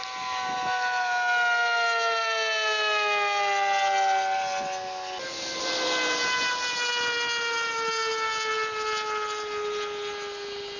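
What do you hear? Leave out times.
Propeller airplane engines droning overhead, sped up so the drone sounds unnaturally high, each pass slowly falling in pitch.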